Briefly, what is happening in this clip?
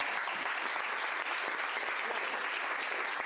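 Audience of seated students applauding.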